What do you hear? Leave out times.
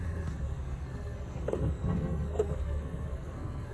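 Off-road vehicle's engine running low and steady while crawling through deep snow, heard from inside the cab.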